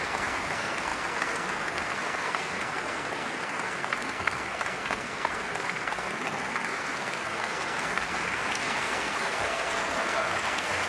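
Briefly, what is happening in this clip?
Concert-hall audience applauding steadily, a dense even clapping that holds without letting up.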